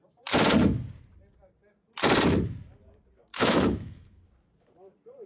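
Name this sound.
machine gun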